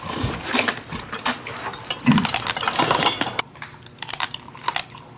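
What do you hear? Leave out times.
Someone eating soy-sauce-marinated raw crab (ganjang-gejang), crunching and chewing on the shells with irregular sharp clicks and crackles.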